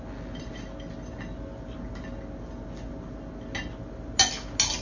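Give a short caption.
A metal utensil clinking and scraping against a ceramic plate and bowl as mashed avocado and salmon are spread onto toast. The clinks come a few at a time.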